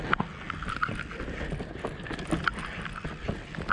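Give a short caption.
Mountain bike riding fast down a dirt forest trail. The tyres rumble over the ground, and the bike rattles and knocks sharply and often over roots and bumps.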